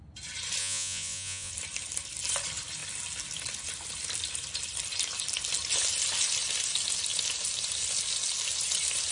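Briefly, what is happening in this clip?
Pork ribs sizzling in hot oil in a nonstick wok.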